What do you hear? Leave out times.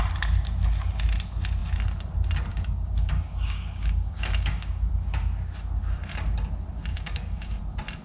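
Light, irregular clicks and rattles of powder-coated soybean seeds being tipped out of a cup and set down on a dish, over a low steady hum.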